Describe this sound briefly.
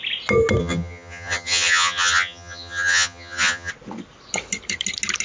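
A fork whisking raw eggs in a glass bowl.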